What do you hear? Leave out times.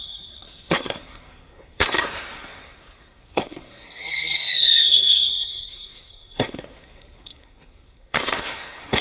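Crazy Aces 5-shot roman candles firing shot after shot.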